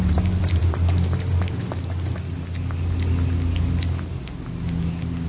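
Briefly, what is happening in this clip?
A cat lapping liquid from a bowl: a steady run of small wet tongue clicks, over a low steady hum.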